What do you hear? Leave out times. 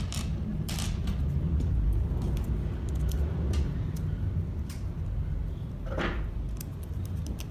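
Small laser-cut wooden parts and screws being handled and set down on a tabletop: scattered light clicks and taps, a few sharper ones, over a low steady hum.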